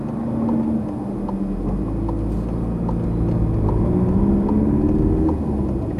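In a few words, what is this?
car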